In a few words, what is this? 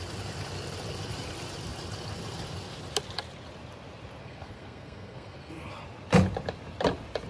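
pouring fuel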